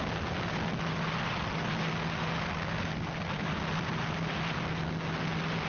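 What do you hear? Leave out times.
2015 Yamaha FZ6R's inline-four engine running at a steady cruise, its pitch holding nearly constant, under heavy wind noise on the microphone.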